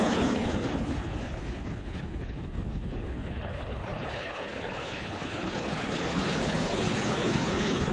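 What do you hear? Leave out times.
Boeing 737 jetliner's turbofan engines at takeoff power as it climbs out overhead: a steady jet roar with a whooshing sweep in its pitch.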